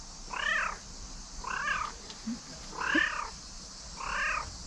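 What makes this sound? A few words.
cat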